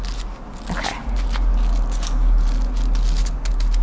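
Aluminium hair foil crinkling and crackling in short irregular bursts as it is folded and pressed closed over a section of hair, over a steady low hum.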